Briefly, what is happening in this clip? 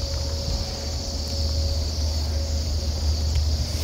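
Massed high chatter of a large flock of birds, blending into a steady high hiss.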